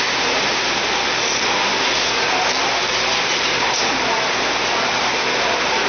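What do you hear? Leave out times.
Butter-rich croissant dough sizzling steadily on a hot waffle iron, with a couple of light clicks of metal tongs against the plates.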